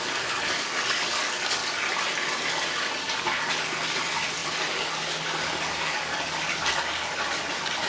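Steady rushing noise of running water, even throughout, with a faint low hum joining from about three to seven seconds in.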